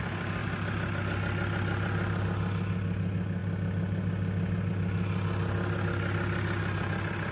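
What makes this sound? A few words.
diesel engine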